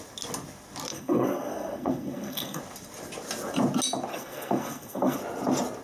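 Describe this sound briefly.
Split die in a tailstock die holder being turned by hand with a bar, cutting a thread on a stainless steel stud.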